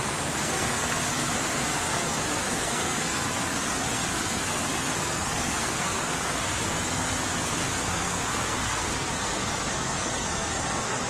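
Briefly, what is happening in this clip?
Outdoor fountain's falling water rushing steadily, a loud even hiss.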